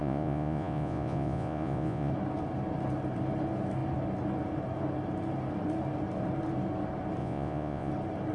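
Bench lathe running at low speed under power feed while a scissor knurling tool rolls a knurl into hard machine-grade steel. It is a steady running hum with several fixed tones, the lathe working under heavy load from the knurl.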